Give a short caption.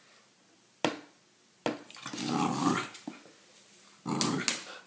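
A puppy growling in play.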